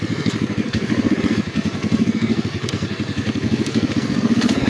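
Apollo RFZ 125cc single-cylinder four-stroke dirt bike engine running at low revs in a fast, even putter while the bike picks its way down a steep rocky trail, with a few light clicks and knocks over the stones.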